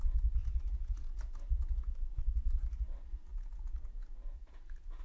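Typing on a computer keyboard: an irregular run of keystrokes, each click carrying a dull low thud.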